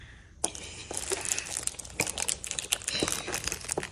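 Crinkling and clicking of foil baseball card packs and a clear plastic case being handled, starting about half a second in.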